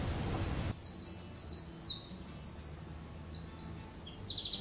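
Songbird singing in woodland: rapid runs of high, short downward-sliding notes, repeated in quick phrases. A steady rush of noise under the first second cuts off abruptly.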